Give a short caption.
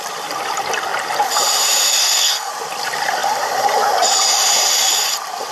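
A scuba diver's regulator breathing underwater.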